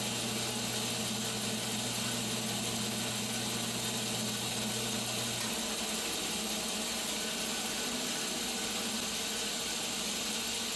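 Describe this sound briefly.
Grizzly band saw running free with no cut, its motor and blade making a steady sound.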